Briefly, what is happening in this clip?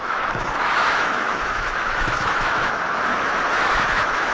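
Wind rushing over the microphone, mixed with the rumble and rattle of riding fast down a leaf-covered trail on a mountain bike.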